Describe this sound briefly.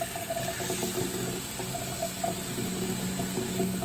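Bathroom sink faucet running steadily, its stream splashing into the basin over hands washing a wet kitten.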